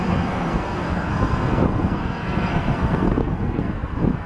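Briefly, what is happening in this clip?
Boeing 737-700's CFM56-7B turbofan engines at takeoff thrust as the airliner lifts off and climbs away: a steady jet noise, strongest in the low end.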